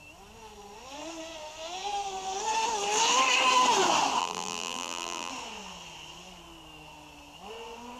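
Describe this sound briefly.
Electric RC speedboat (Bandit S with a Leo LC 500/1720 brushless outrunner motor on 6S) running at speed: a motor-and-propeller whine that wavers in pitch.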